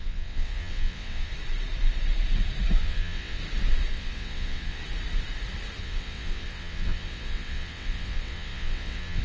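Wind buffeting the microphone of a handheld camera, with a steady rush of water from a creek pouring over a waterfall behind it.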